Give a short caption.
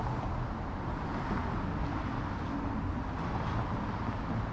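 City street traffic: motor vehicles passing with a steady rumble of engines and tyres.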